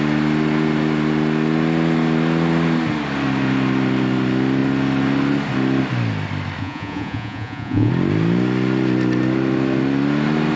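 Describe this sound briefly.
Citroën Visa's two-cylinder engine revving hard under load as the car strains through a ditch.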